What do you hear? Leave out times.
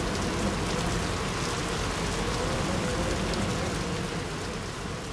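Steady hiss of noise like rain.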